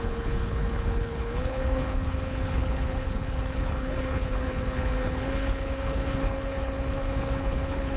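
Electric brushless outrunner motor and propeller of a Skywalker FPV plane running in flight: a steady whine whose pitch rises slightly twice as the throttle is nudged up, over low wind rumble on the onboard microphone.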